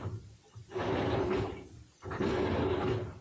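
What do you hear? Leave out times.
Samsung washing machine agitating a wash load.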